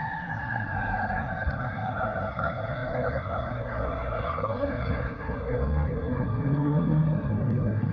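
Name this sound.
siren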